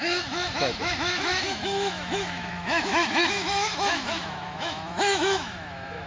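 Small nitro engines of 1/8-scale RC buggies (Kyosho MP9) revving in quick, repeated throttle blips, each a fast rise and fall in pitch, with one engine idling steadily underneath.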